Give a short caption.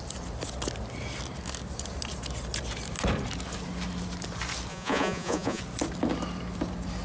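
Hands handling a roll of electrical tape and a bamboo pole: a handful of sharp clicks and taps spread out.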